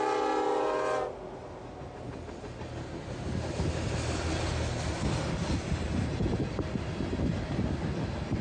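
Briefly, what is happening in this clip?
Diesel locomotive air horn on a BNSF coal train sounding a long blast, a short blast and another long blast, the grade-crossing warning, over the low rumble of the locomotives.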